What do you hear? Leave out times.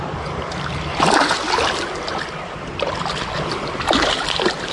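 A hooked smallmouth bass splashing at the surface of a shallow creek as it is reeled in: several separate splashes.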